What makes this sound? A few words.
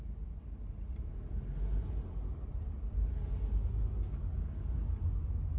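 car interior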